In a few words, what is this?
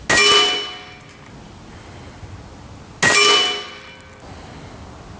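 air rifle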